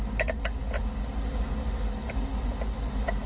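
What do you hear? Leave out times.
A tow boat's engine running steadily at water-skiing speed: a constant low drone mixed with the rush of the churning wake.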